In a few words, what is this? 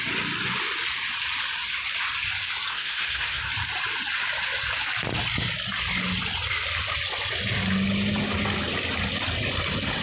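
fountain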